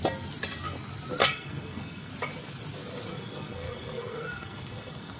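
Potato fries deep-frying in hot oil in an iron kadai, a faint steady sizzle, with three light clicks of a metal ladle in the first few seconds.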